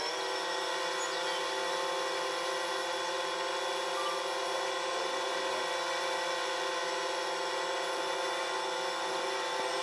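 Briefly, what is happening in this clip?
Propellers of DJI Phantom and DJI Spark quadcopter drones whining steadily in several overlapping tones.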